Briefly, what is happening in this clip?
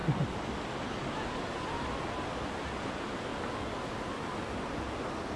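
Shallow river rushing over rocks, a steady even rush of water.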